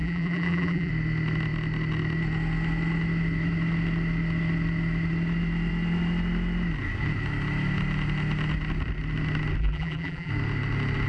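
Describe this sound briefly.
Motorcycle engine running steadily while riding.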